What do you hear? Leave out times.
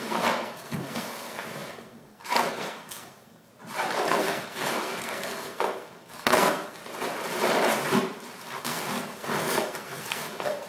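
Irregular rustling, crinkling and scuffing of packaging (packing paper, plastic wrap and cardboard) as items are handled and pulled out of a large cardboard shipping box.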